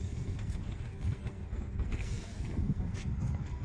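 A MAZ 103T trolleybus's electric traction motor starts to whine, rising in pitch near the end as the vehicle begins to pull away from the stop, over steady street rumble. A short hiss comes about two seconds in.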